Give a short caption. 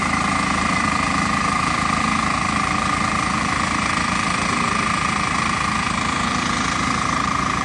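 Crawler-type orchard mower's engine running steadily while the mower cuts tall grass, with a steady high whine over the engine note.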